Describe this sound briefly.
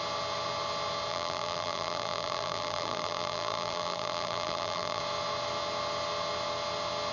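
A faint, steady electrical hum: several constant tones over a low hiss, with nothing else happening.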